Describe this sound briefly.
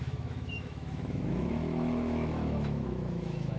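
A small engine running with a fast, even pulsing beat.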